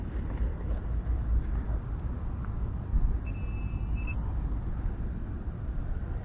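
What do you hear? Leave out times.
A Minelab Pro-Find 35 pinpointer beeping at one high pitch, in short bursts and a longer pulsing run, as it picks up metal in the dug hole. A few sharp knocks of digging or handling.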